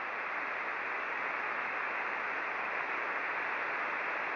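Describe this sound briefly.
Ham radio transceiver receiving single-sideband on the 75-metre band with no station transmitting: steady band static hissing from the speaker, thin and muffled, with nothing above a narrow voice band.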